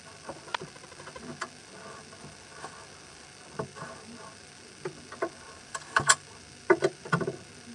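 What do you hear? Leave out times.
Tweezers picking up small plastic fuse beads and setting them onto a plastic pegboard.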